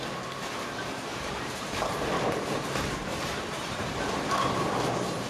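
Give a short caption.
Bowling alley din: balls rolling down the lanes in a continuous rumble.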